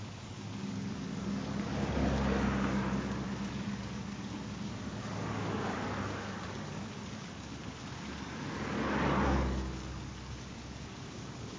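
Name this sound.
thunderstorm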